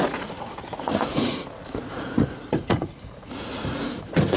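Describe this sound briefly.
Footsteps crunching on gravel, with a scattering of short knocks and clunks as axes are handled and swapped.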